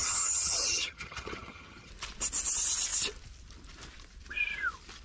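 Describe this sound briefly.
Two loud bursts of hiss.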